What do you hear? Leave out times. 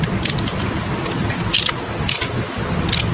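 About eight sharp, irregularly spaced clicks from a hand driver on a long extension as the trigger coil bolts by the stator of a 2002 Polaris Sportsman 700 are tightened to torque.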